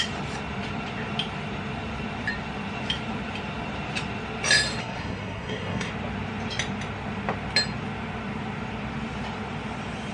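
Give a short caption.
Scattered clinks and taps of a spoon, a glass coffee jar and a metal canister lid against a ceramic mug while instant coffee is made.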